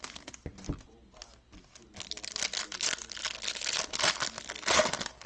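Foil trading-card pack wrappers crinkling and crackling in the hands as Topps Chrome packs are handled and opened, with a dull thump about a second in.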